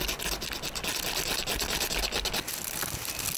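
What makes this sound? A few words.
fire steel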